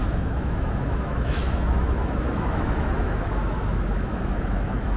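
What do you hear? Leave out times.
Steady rumble of heavy road traffic on a busy city avenue.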